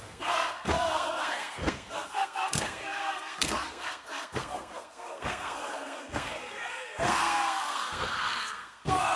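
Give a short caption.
Kapa haka group performing a haka: many voices shouting the chant in unison, over a steady beat of hand slaps on chests and thighs.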